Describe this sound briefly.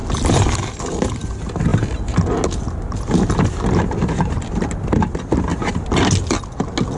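Steady low wind and traffic rumble.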